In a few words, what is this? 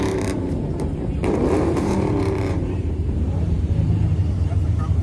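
car engine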